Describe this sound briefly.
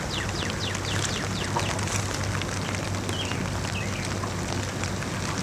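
Steady rain hiss over floodwater.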